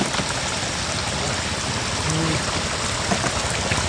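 Shallow muddy floodwater running and trickling steadily over a mudflat, with a few sharp knocks near the start.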